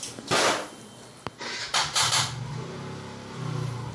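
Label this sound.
cat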